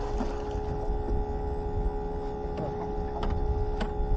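Steady, high whine of a bait tank's pump, several fixed tones held over a low rumble, with a few sharp clicks, the loudest about four seconds in.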